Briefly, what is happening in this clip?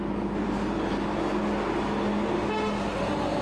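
Road traffic: a motor vehicle's engine running steadily.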